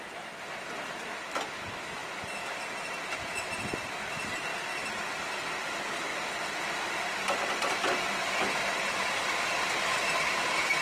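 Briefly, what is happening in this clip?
Freight train of open-top coal wagons rolling past.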